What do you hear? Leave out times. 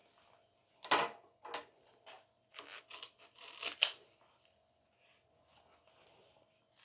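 Kitchen utensils and cookware being handled: irregular clicks and knocks.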